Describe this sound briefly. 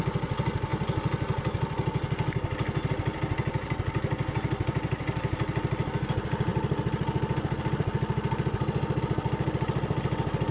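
Trailmaster Hurricane 200X minibike's single-cylinder four-stroke engine running under throttle.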